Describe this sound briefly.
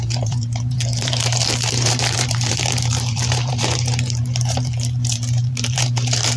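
Plastic shrink wrap crinkling and tearing as it is peeled off a DVD case, in quick irregular crackles. A steady low hum runs underneath.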